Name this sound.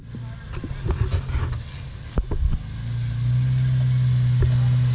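jeep engine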